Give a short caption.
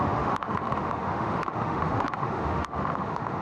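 Steady rain and floodwater running across a road, with frequent sharp taps throughout.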